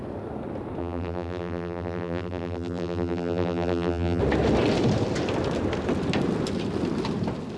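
Mercedes GLC SUV driving hard past on a loose dirt and gravel track. Its tyres spray grit and stones that crackle and patter. The sound builds to its loudest about halfway through as the car passes close, then dies away.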